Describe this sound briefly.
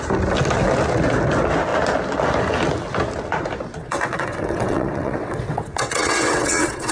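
Clinks and rattles of pet bowls and food being handled as pets are fed.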